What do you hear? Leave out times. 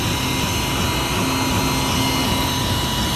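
Tevo Tornado 3D printer running a print: its stepper motors whine at low pitches that change in quick steps as the print head and bed move, over a steady hum with a few constant higher tones.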